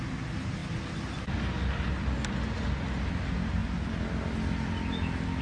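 Small engine running steadily, the motor pump driving a hose-fed crop sprayer misting seedlings. It gets a little louder about one and a half seconds in.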